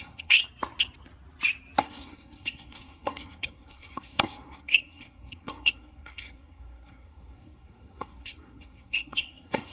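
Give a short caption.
Tennis rally on a hard court.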